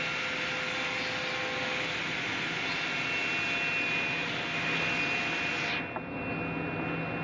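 Woodmaster CNC router machining wood: a steady whirring noise with a high whine over it. About five and a half seconds in, the upper hiss drops away and the sound turns duller.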